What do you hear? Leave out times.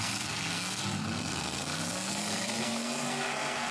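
Full-size V8 derby cars' engines revving hard in the dirt, their pitch swinging up and down.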